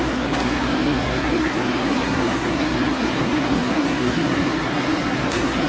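A steady machine hum with a constant hiss, like a fan or motor running, and no distinct strokes or knocks.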